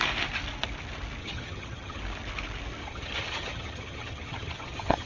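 Rustling and footsteps through brush and leaves, in irregular bursts at the start and again about three seconds in, with one sharp snap near the end. Behind them runs the faint steady trickle of a brook.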